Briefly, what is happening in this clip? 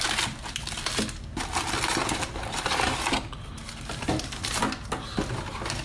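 Wrapped trading-card packs crinkling and rustling as they are pulled out of a cardboard hobby box and handled.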